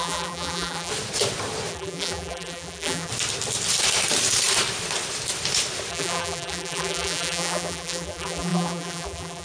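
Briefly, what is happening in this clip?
A sharp knife trimming excess pressure-sensitive laminate sheet: faint, scattered short scraping strokes and light clicks.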